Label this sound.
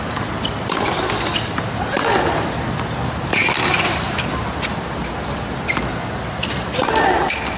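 tennis rally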